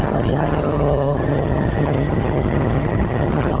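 Wind rushing over the microphone of a camera on a moving motorcycle, a loud steady rumble of noise.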